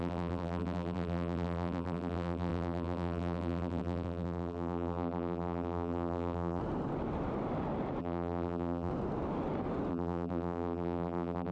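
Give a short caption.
JH Aircraft Corsair ultralight in flight: its engine and propeller running steadily at cruise, with rushing air over a wing-mounted camera.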